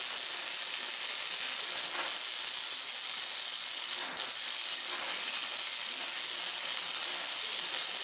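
Wire-feed welding gun arc welding thin steel strips: a steady, loud hissing sizzle that starts abruptly, with two brief breaks in the arc, about halfway and near the end.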